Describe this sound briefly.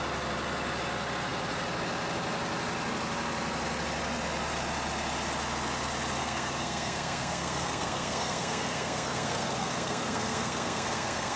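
1975 Jelcz 021 articulated bus's diesel engine idling steadily with the bus standing still.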